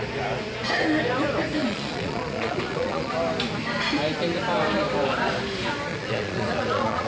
Sevilla, Provinz Sevilla, Spanien - Sevilla - street cafe - morning atmosphere
At a street cafe on a sunday morning - the sound of people talking while having their breakfast - cars and motorcycles passing by.
international city sounds - topographic field recordings and social ambiences